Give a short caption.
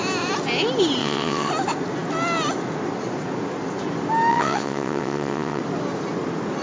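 Steady airliner cabin noise.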